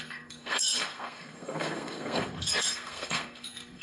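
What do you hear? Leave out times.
Irregular metal clanks and clinks of a tractor's steel wheel rim being handled and worked on its rear axle hub, over a steady low hum.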